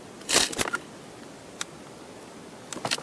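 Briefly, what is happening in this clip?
Metal bar clamps clinking and clattering as they are handled and set down onto a wooden box, with wood knocking on the workbench. Irregular clicks and knocks come in bunches.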